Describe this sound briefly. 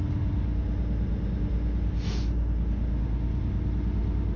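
The fishing boat's engine running steadily under way, heard inside the wheelhouse as a loud low drone with a constant hum.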